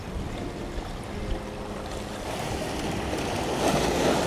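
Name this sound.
waves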